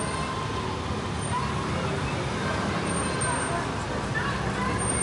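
Steady city street traffic, a low engine rumble, with passersby talking faintly.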